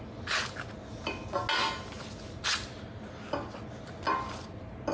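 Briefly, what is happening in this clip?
Short galvanized steel tubes clinking and knocking against a steel plate and against each other as they are handled and set down.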